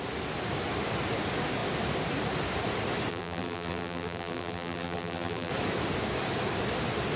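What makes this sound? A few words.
waterfall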